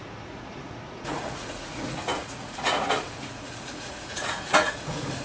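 Food dropped into hot oil starts sizzling suddenly about a second in and keeps sizzling while it is stirred, with several sharp clanks of a metal utensil against the pan, the loudest about five seconds in.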